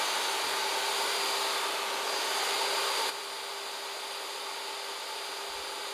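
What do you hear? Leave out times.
Jobsite table saw running while ripping foam board insulation: a steady motor whine under a hissing cutting noise.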